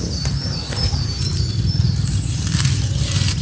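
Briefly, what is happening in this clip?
Rural outdoor ambience.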